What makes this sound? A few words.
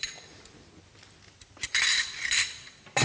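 dishes and tap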